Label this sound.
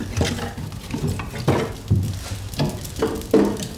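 knocks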